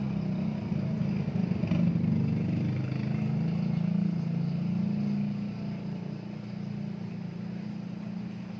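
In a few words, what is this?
engine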